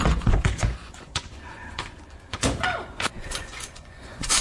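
A basketball bangs against the hoop with a loud thump, then comes a quick run of heavier thuds as it bounces. Scattered light knocks and clicks follow.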